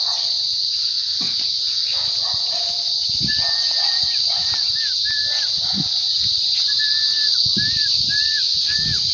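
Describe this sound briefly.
Rural field ambience: a steady high-pitched insect drone throughout.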